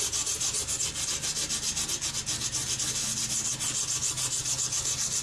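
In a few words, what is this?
sandpaper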